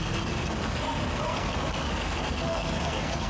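Engine of a 1966 police car running steadily as the car rolls slowly past; it sounds like it is running pretty good.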